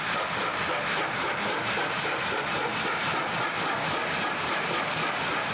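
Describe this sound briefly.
Streamlined C38 class Pacific steam locomotive 3801 getting under way.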